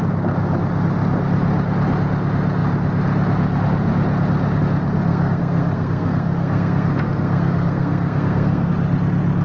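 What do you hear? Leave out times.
Ford 800 tractor's four-cylinder engine idling steadily.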